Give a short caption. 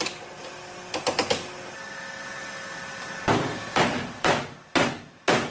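Hammer tapping on a car's sheet-metal body panel, likely against a dolly.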